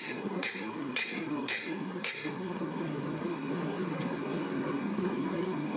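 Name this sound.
hammer on anvil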